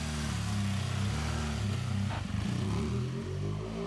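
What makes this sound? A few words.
motorcycle engine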